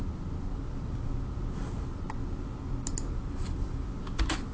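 Scattered sharp clicks of a computer mouse and keyboard, a few faint ones from about two seconds in and the loudest pair near the end, over low background noise.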